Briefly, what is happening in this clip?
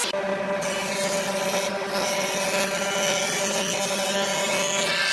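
Hitachi jointer-planer running, its cutterhead shaving timber fed across it.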